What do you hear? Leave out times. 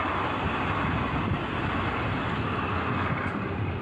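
Traffic noise.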